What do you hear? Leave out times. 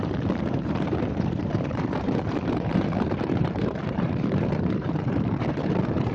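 Loud, steady wind noise buffeting the microphone, as when travelling at speed in the open air.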